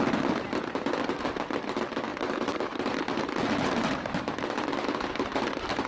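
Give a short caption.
Aerial fireworks display going off in a dense, continuous barrage of bangs and crackles with no real pause between bursts.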